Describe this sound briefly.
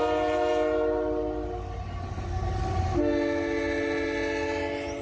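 Multi-chime air horn of CN GE ET44AC locomotives passing at close range: two long blasts.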